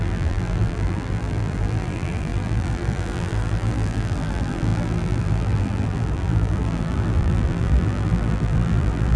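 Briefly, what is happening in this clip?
City street traffic.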